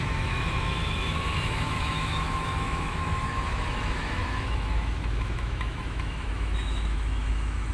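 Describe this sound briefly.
Distant IndiGo ATR 72 turboprop running at takeoff power as it rolls and climbs away, over a steady rumble of road traffic.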